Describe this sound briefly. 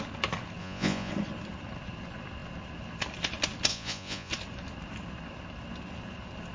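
Small metal utensil stirring instant noodles and seasoning in a bowl, clinking against its sides. Scattered light clicks.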